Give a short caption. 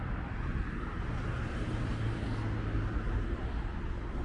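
Road traffic going past on a multi-lane city highway, a steady noisy rumble.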